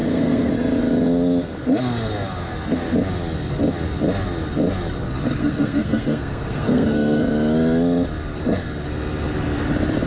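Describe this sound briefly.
Honda CR125 two-stroke dirt bike engine on the move.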